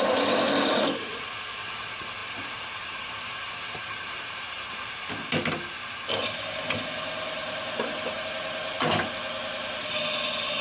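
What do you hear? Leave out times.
Wood lathe running at reduced speed while a drill bit in a hand-held chuck bores into the spinning wooden bead blank.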